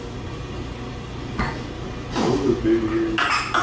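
A short vocal sound, falling in pitch and then held for about a second, followed near the end by two brief, sharp clinking noises.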